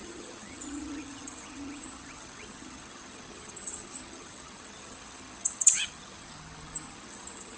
Recorded on the Constitution Marsh Audubon Center and Sanctuary - a designated New York State Bird Conservation Area.
Zoom H6
New York, United States of America